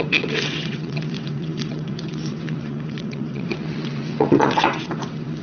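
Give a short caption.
Scattered light metallic clicks and clinks of a forged piston, wrist pin and circlip being handled, with a circlip being worked into its groove with needle-nose pliers. A few louder knocks and rustles stand out, over a steady low hum.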